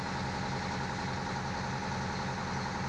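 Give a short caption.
Fire engine's motor idling steadily, a constant low engine drone.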